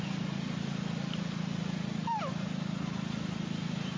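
A macaque gives one short falling squeak about two seconds in, over a steady low hum.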